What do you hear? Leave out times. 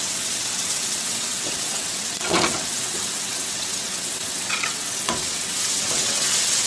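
Chopped onions sizzling steadily in hot sunflower oil in a frying pan, just after going in, with a few light knocks.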